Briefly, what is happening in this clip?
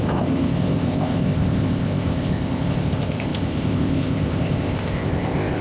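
Large excavator's diesel engine running steadily.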